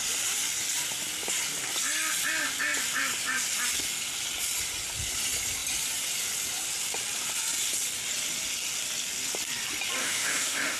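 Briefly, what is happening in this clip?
Fish and prawn curry sizzling in an aluminium pot over a wood fire as it is stirred with a wooden spatula.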